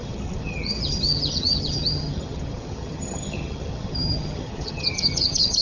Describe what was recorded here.
In the woods, the repetitive but pleasant call from the Common Chaffinch. It's springtime, this bird is searching a wife ;-)